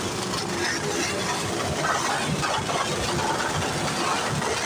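Motorcycle engines running on display stands, a steady dense din with no clear pitch.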